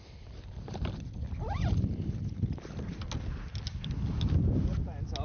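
Golfers walking with stand bags of clubs on their shoulders: a steady low rumble of wind and movement on the microphone, with a few light clicks of clubs knocking in a carried golf bag and faint voices.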